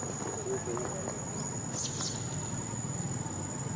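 Steady high-pitched insect drone. Faint low wavering calls sound in the first second or so, and a short hissing burst about two seconds in is the loudest moment.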